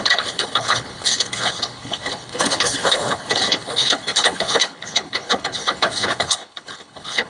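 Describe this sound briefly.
Irregular light clicking and ticking as a new exhaust gas temperature sensor is turned by hand to start its threads in the exhaust port, its wire and fingers knocking against nearby parts.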